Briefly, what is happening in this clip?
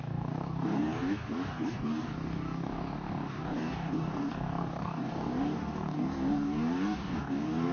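Yamaha YZ250X two-stroke dirt bike engine riding a dirt trail, revving up and down again and again as the throttle is opened and closed.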